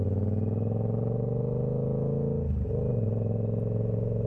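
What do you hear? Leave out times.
Yamaha R7's 689 cc parallel-twin engine through a Toce full-system exhaust, holding a steady note while the bike is ridden.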